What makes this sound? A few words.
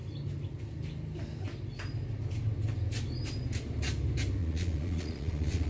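engine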